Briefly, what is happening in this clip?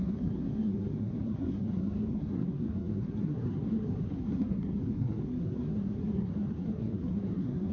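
A Boeing 737-800's CFM56 engines at takeoff power, heard inside the cabin during the takeoff roll and liftoff as a loud, steady, low noise.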